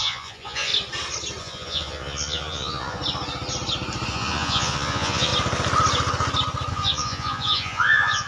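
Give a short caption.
Small birds chirping again and again.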